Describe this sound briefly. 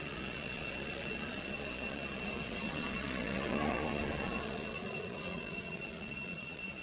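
Steady, high-pitched insect drone, most like cicadas, holding two unwavering tones over a hiss.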